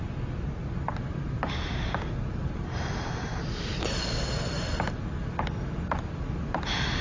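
High-heeled shoes clicking on a hard floor as a woman walks, a sharp single click roughly every half second at an uneven pace, with a few short stretches of hissing rustle in between.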